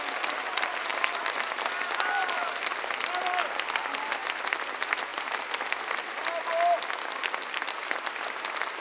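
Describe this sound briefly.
Theatre audience applauding steadily, dense clapping.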